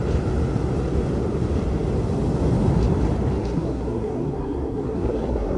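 Wind blowing steadily: a dense, low rumbling rush of noise that swells slightly about halfway through.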